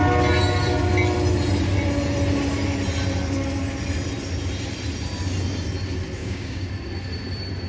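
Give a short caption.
Diesel freight locomotive sounding its multi-note air horn in the long, long, short, long pattern of a grade-crossing signal, over the steady rumble of the passing train.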